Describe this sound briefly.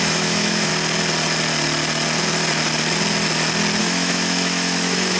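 OS FS-40 Surpass single-cylinder four-stroke glow engine running at a steady speed on a test stand, its propeller spinning. The engine is being run to bring it up to operating temperature.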